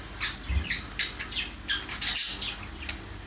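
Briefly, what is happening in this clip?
Budgies chirping and chattering in their cage.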